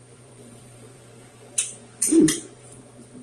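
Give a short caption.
Close-up mouth sounds of someone chewing a forkful of crunchy salad with lettuce and apple pieces.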